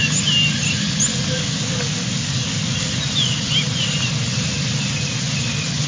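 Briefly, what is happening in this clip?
A steady chorus of trilling insects.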